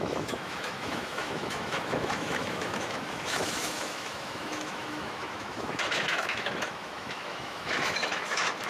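Volvo tracked excavator running while its bucket tears into roof steel and masonry, with bursts of crashing and scraping debris about three and a half seconds in, at six seconds, and again around eight to nine seconds.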